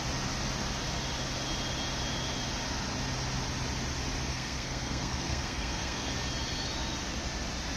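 Steady rushing noise with a low rumble: a bus's engine and the floodwater churned up by its wheels as it wades along a flooded road.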